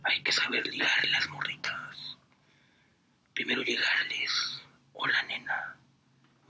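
A man whispering in short phrases with brief pauses between them.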